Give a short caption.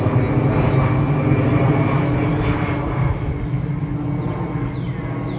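Jet airliner passing overhead above low cloud.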